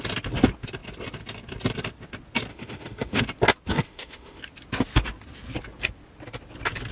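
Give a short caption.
Irregular light clicks, taps and clatter of small metal screws, nuts and a hand hex driver being handled against a metal RC crawler chassis and bumper during assembly.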